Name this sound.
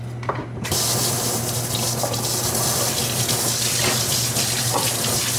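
vegetable prep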